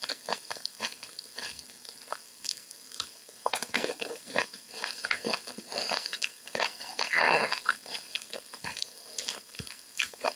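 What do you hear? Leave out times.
Close-miked chewing of a piece of soft fruit.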